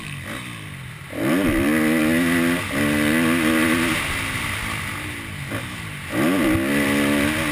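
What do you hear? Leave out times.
Motocross dirt bike engine being ridden hard: the revs climb and drop again and again through gear changes.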